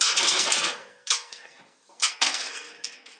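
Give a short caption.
Metal gate latch and steel gate clanking and rattling as the gate is worked open.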